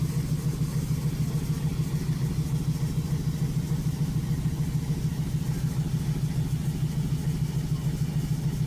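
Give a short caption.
Meter-gauge diesel locomotive idling close by: a steady, loud, low engine hum with a fast, even pulse.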